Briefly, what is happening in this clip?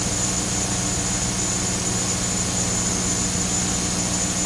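Steady faint hiss with a low electrical hum underneath, unchanging throughout: the background noise of the recording, with no other sound.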